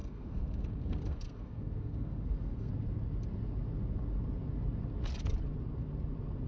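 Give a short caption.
Car driving along a two-lane road, heard from inside the cabin: a steady low rumble of tyres and engine, with a few short sharp clicks or knocks scattered through it.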